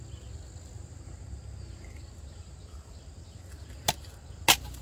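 Two sharp knocks, about four seconds in and half a second apart, over a low steady rumble.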